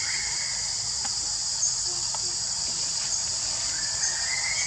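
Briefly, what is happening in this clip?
Steady high-pitched chorus of insects.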